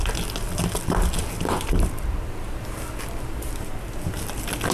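A hand beating thick urad dal batter in a steel bowl to make it fluffy: wet squishing with a few sharp clicks, about a second in, around two seconds, and near the end.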